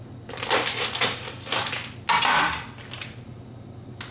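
Plastic bag rustling and crinkling as it is cut open with a kitchen knife, with a sharp knock about halfway through, then a short sniff near the end.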